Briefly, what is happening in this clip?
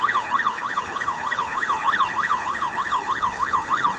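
Emergency vehicle siren sounding continuously in a fast, even up-and-down warble.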